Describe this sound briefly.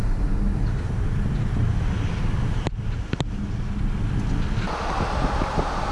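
Car driving at speed: steady low road rumble and wind noise, with wind buffeting the camera's microphone.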